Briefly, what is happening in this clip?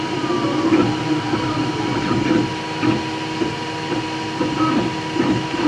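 Desktop 3D printer running a print: its stepper motors whine in short, shifting tones and pitch glides as the head and bed move, over the steady hum and hiss of its cooling fans.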